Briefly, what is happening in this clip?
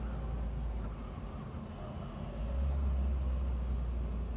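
Land Rover Series 3's 2.25-litre petrol four-cylinder engine and exhaust, noisy inside the cab while driving. The low drone shifts in pitch and level several times as the revs change. The exhaust is rusted through with holes and blowing at the manifold.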